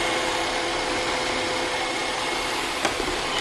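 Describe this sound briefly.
Robot vacuum cleaner running: a steady hiss of its motor and suction with a faint steady whine in it, broken by four sharp clicks.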